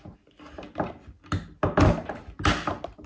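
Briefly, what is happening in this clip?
Small plastic clicks and taps from handling a GoPro camera case and mic adapter.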